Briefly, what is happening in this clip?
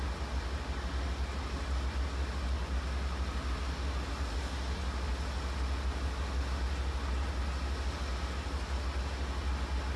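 Amtrak GE Genesis diesel locomotive idling with the train stopped, a steady low drone with faint even tones above it.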